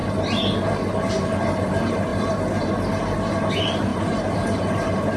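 Steady mechanical hum holding a few fixed tones, with a few short high chirps scattered through it.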